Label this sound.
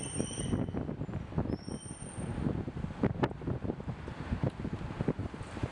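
street ambience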